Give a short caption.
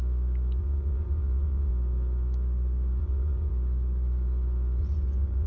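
Suzuki Swift's 1.5-litre M15A four-cylinder engine running steadily at raised revs for a catalytic converter efficiency test, a constant drone with no change in pitch.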